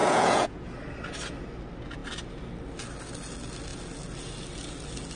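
Small handheld gas torch hissing steadily as its flame heats a knife blade, then cutting off sharply under half a second in. After it, only faint light scraping as the hot blade cuts through cured expanding spray foam.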